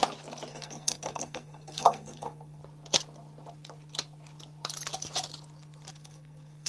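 A brass temperature-and-pressure relief valve being screwed by hand into a water heater's relief port: scattered small clicks, taps and scrapes of metal on metal and of handling. A faint steady low hum runs underneath.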